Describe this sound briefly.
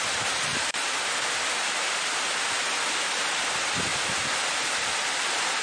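Waterfall plunging into a pool: a steady, even rush of falling water that holds the same level throughout.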